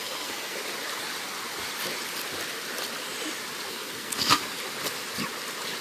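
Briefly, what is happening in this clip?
Steady ambience of a small trickling creek in a wooded gully.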